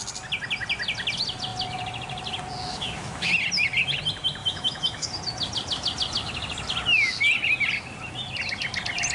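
Songbirds chirping and singing in fast, rattling trills, several series of different pitch overlapping and following one another.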